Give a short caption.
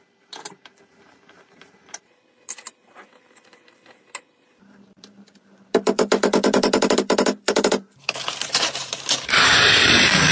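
A run of hand-tool workshop sounds.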